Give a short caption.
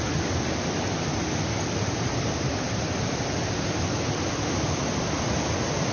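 River water rushing over rock cascades and small falls: a steady, unbroken roar of white water.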